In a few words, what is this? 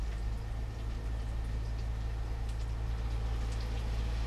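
frying pan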